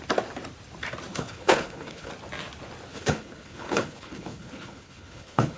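Cardboard and plastic packaging being handled and set down: a string of separate taps, clicks and light knocks, about eight in all, the sharpest near one and a half seconds in and just before the end.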